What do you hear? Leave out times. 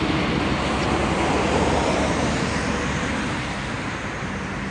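FPV racing quadcopter flying past repeatedly, its brushless motors and propellers whining with the pitch sweeping up and down as the throttle changes.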